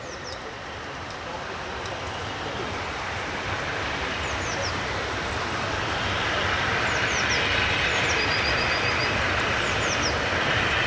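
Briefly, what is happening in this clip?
Steam locomotive hauling a train of coaches, approaching and working steam, its sound growing steadily louder. A bird chirps repeatedly above it.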